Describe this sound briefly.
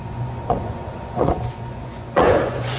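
Several sharp knocks and clunks, spaced irregularly.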